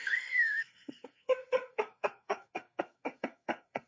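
A person laughing: a short high-pitched squeal, then a run of about a dozen short, evenly spaced bursts of laughter, about four a second.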